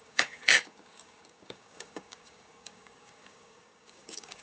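Hard plastic clacks from a Stamparatus stamping platform and ink pad being handled while stamping. Two sharp clacks come within the first second, a few lighter taps follow around two seconds in, and a short cluster of faint clicks comes near the end.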